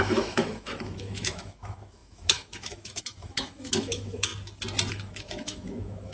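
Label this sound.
cable connector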